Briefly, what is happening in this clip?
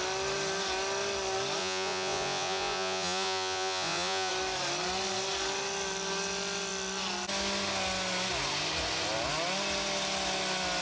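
Several chainsaws running at once, their engines revving up and dropping back again and again as they cut into wood.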